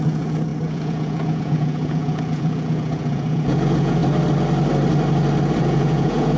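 Off-road vehicle engine idling steadily; about three and a half seconds in it grows louder and deeper.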